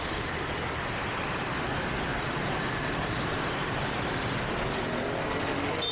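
Steady city street traffic: motorbikes and cars passing in a continuous hum of engines and tyres. A high-pitched beeping tone starts near the end.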